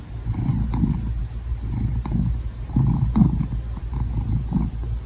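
Tabby American shorthair cat purring, a low rumble that swells and fades with its breathing about once a second.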